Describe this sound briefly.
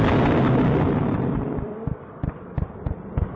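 Strobe rocket climbing.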